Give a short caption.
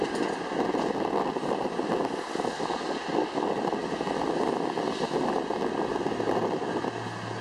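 Vacuum truck running steadily: an even rushing engine and machinery noise with faint steady high tones above it.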